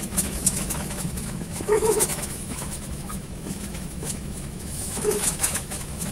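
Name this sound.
cat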